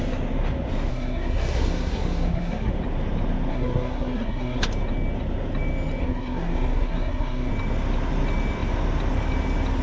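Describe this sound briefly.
Lorry's diesel engine running steadily at low revs during a reversing manoeuvre.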